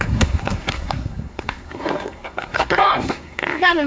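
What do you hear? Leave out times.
Voices talking on and off.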